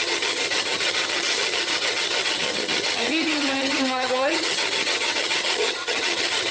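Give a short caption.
Spirit box sweeping through radio frequencies: a loud, steady static hiss, broken a few times by brief snatches of garbled radio voice.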